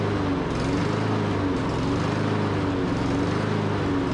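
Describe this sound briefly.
Honda Select Drive gas lawn mower's four-stroke engine running just after being pull-started.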